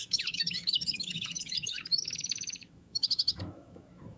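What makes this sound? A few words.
songbird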